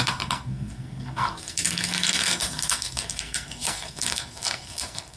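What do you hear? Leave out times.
Crinkling and rustling of a clear plastic bag of die-cut paper shapes being handled and rummaged through, in quick irregular bursts.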